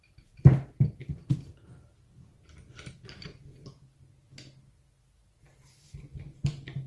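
Handling knocks and clicks of a handheld hydraulic crimper as a copper cable lug is fitted into its dies: a sharp knock about half a second in and two more just after, light clicks in the middle, and a run of quicker clicks near the end.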